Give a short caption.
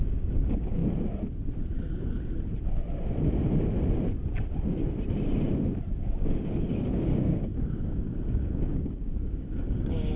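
Wind from a paraglider's flight buffeting the camera microphone: a low rumble that keeps gusting up and down.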